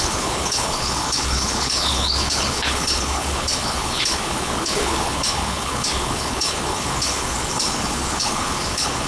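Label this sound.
ticking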